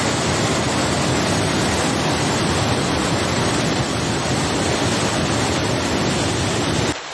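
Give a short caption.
Fast-flowing floodwater rushing and churning.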